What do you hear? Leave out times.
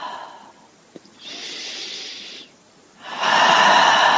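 A woman's slow, deep breaths, in and out, during a held side plank.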